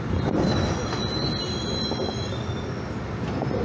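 Passenger train running, heard from an open coach doorway: a steady rumble of wheels on rail with a louder surge about half a second in. Then high metallic wheel squeal, several thin tones held for about two seconds before fading.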